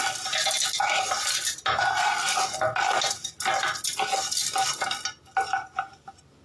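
Roasted peanuts, chana dal, coconut slices and chillies scraped with a spatula out of a wok and tipped into a steel mixer-grinder jar: metal scraping and rattling, with a ringing tone from the jar. It stops about six seconds in.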